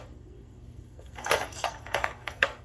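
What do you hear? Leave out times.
Small metal PEX fittings and crimp rings clinking and rattling as they are handled and dropped into the drawers of a parts organizer, in irregular bursts with short pauses between.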